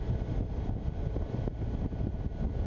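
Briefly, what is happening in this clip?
Motorcycle engine running at road speed, with steady wind rush on the microphone.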